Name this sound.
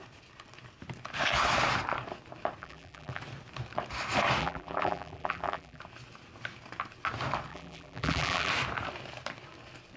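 gym chalk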